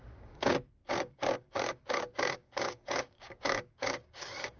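Milwaukee cordless impact driver run in short trigger pulses, about a dozen in a row at roughly three a second starting about half a second in, gently backing out the bolts on the stock intake.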